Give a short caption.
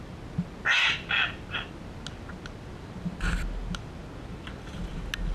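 Sulphur-crested cockatoos giving short, harsh squawks in quick bunches.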